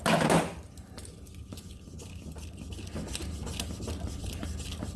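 Two short handling noises about half a second apart, then a low steady hum with faint small ticks.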